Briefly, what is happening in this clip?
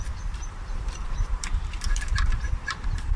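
Scattered clicks and taps of a tennis racket being strung by hand: a portable tension gun and string clamps worked on the strings.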